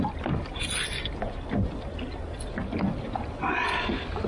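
Scattered short knocks and rustles from a small salmon being unhooked and handled in the lap of an angler on a plastic kayak, over a steady low wash of water against the hull.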